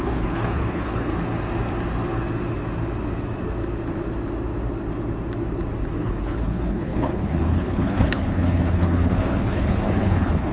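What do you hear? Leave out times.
A moving car's engine and road noise heard from inside the cabin: a steady low rumble that grows gradually louder.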